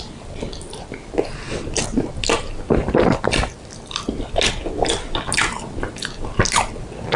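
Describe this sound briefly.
A person biting and chewing a slice of chicken-and-cheese pan pizza close to the microphone: a run of irregular sharp mouth clicks and smacks.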